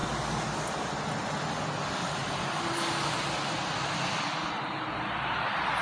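Steady rumble of road traffic, with no distinct knocks or clanks.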